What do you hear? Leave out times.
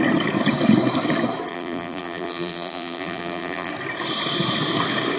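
Scuba diver breathing through a regulator underwater.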